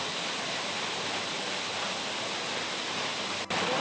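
Waterfall: a steady rush of falling water. Near the end it drops out for an instant and comes back louder.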